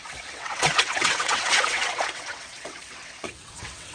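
Shallow water trickling and splashing, with small scattered crackles that are busiest for about a second and a half near the start.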